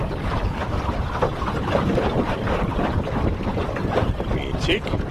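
Wind buffeting the microphone aboard a small boat under way, a steady rushing noise with an uneven low rumble.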